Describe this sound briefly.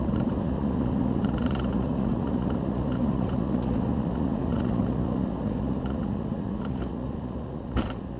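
Boeing 737 landing rollout heard from the flight deck.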